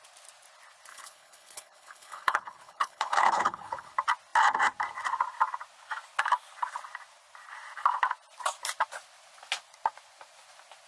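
Clicks and metal knocks from steel plates, a toggle clamp and a TIG torch being handled and set down on a steel welding table, busiest in the middle.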